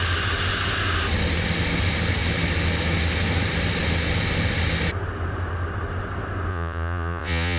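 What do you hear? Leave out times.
Walter turboprop engine and propeller of a Thunder Mustang running steadily in flight: a loud drone with a low propeller hum, picked up by the aircraft's onboard cameras.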